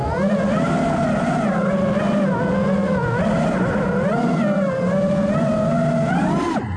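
FPV racing quadcopter's motors and propellers whining, the pitch rising and falling as the throttle changes while it chases a rider, with a brief break near the end.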